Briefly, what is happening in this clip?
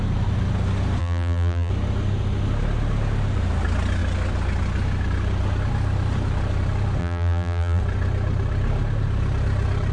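1985 Ford Bronco's engine running as the truck is driven, its revs stepping up and down several times.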